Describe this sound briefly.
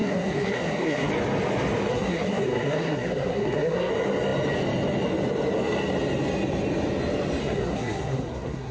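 Amtrak Siemens SC-44 Charger diesel locomotive sounding its horn in the grade-crossing pattern, long, long, short, long.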